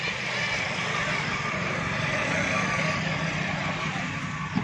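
A motor vehicle's engine running steadily, growing louder toward the middle and fading again, with a short knock near the end.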